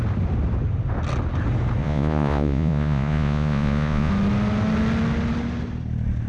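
Sport motorcycle engine with wind rush, heard from the rider's helmet camera. The engine note dips just after the start, climbs steadily for a few seconds as the bike accelerates, then eases off near the end as it slows for traffic.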